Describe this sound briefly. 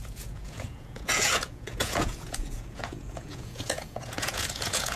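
Foil 2018 Panini Select football card packs crinkling as they are handled and the cardboard hobby box is torn open, with scattered sharp clicks and rustles.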